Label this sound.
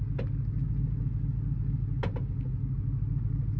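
pickup truck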